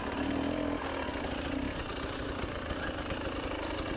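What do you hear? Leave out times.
Husqvarna TE300i 300 cc two-stroke single-cylinder enduro motorcycle engine running under changing throttle.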